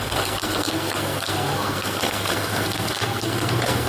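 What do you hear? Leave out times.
Clear plastic packaging bags crinkling and rustling as they are handled, in a string of small sharp crackles.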